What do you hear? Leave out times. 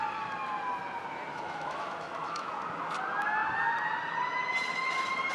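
Fire engine siren wailing in long, slow rises and falls, growing louder as the truck approaches.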